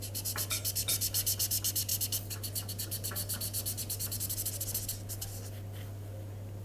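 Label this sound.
marker pen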